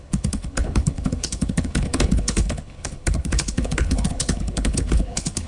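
Typing on a computer keyboard: a quick, irregular run of key clicks, several a second.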